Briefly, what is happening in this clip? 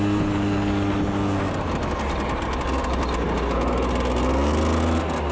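Polaris 400 ATV's single-cylinder engine running hard with a 3D-printed carbon fiber piston, the quad ridden at wide-open throttle.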